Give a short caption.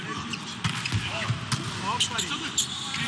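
Volleyball rally.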